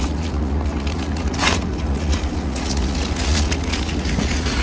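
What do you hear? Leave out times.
Foil trading-card packs crinkling and scraping as a hand sorts through them in a cardboard box, in many short irregular rustles and clicks.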